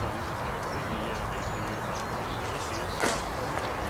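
A single sharp pop about three seconds in: a pitched baseball smacking into the catcher's leather mitt, over steady outdoor ballpark background noise.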